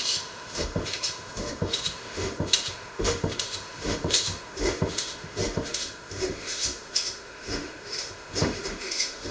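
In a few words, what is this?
knife scraping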